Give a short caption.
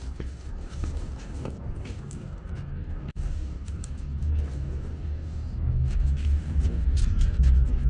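Walking along a paved path: faint footsteps and small crunches over a low rumble of wind and handling on the microphone.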